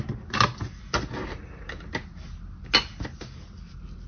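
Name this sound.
petri dish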